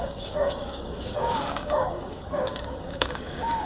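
A dog whining in short yelps that rise and fall in pitch, about seven of them, with a single sharp click about three seconds in.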